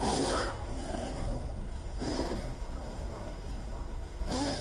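Near-quiet outdoor background: faint bird calls in the distance, and three soft puffs of noise like breaths, about two seconds apart.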